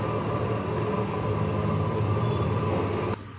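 A steady low machine-like hum with a hiss over it, which cuts off suddenly a little before the end, where the sound drops to a much quieter background.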